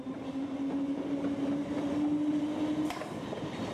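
Approaching diesel locomotive, its engine note rising slightly in pitch and growing louder, over a rumble of train noise. A single sharp click comes about three seconds in.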